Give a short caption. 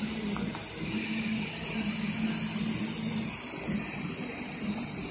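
A steady, loud hissing jet sprayed into a perforated stainless-steel cone, with a low hum running under it.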